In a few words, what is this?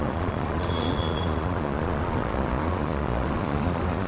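traffic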